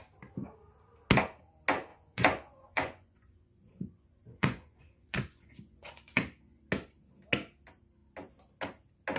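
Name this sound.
wooden post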